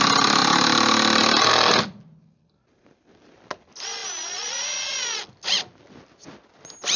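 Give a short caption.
Power drill driving screws into a wooden shelf brace.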